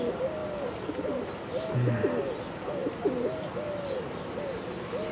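Honeybees buzzing around an open hive: a steady hum from many bees, with single bees flying close by, so the pitch keeps wavering up and down.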